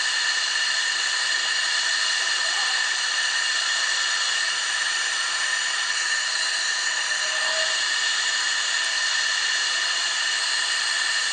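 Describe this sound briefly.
Wood lathe running steadily with a high whine and hiss as a goblet turning spins on it and is worked by hand.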